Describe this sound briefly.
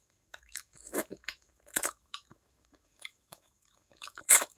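Close-miked eating of fish curry and rice by hand.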